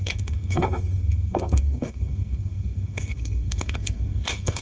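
Small plastic clicks and taps as a chip is pushed into the chip slot of a clear plastic refillable ink cartridge, with one sharp, louder click about four and a half seconds in.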